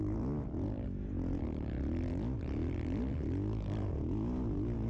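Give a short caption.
Dirt bike engine heard close up from an on-board camera, revving hard with its pitch rising and falling over and over as the rider accelerates, shifts and backs off through the ruts of a sandy motocross track.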